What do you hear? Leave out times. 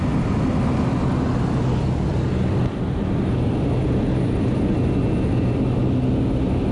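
Single-engine propeller plane's piston engine running steadily at high power through the takeoff roll and climb, with rushing air.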